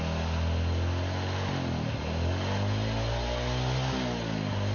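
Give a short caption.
Honda Supra Fit's small single-cylinder four-stroke engine running at a steady speed.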